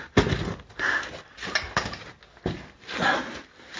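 A person breathing hard in uneven gasps while crawling through a narrow rock tunnel, with a couple of sharp knocks of the body or phone against the rock, once just after the start and once near the end.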